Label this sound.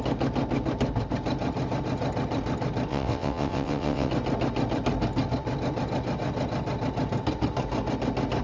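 embroidery machine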